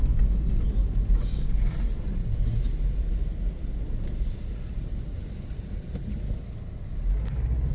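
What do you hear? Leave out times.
Car driving on snow-packed roads, heard from inside the cabin.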